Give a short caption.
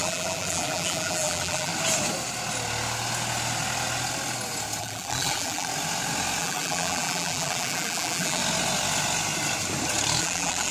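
Kubota farm tractor's diesel engine running as it pushes soil with a front dozer blade.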